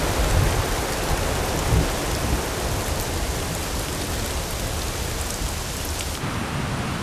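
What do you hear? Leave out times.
Steady rain with rolling thunder.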